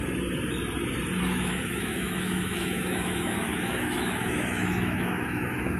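A steady low mechanical hum with even background noise and no sudden events.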